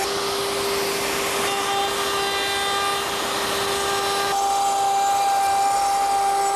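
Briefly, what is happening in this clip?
Plunge router with an edge guide running at full speed, cutting a rabbet along the edge of a wooden panel: a steady motor whine over the noise of the bit in the wood.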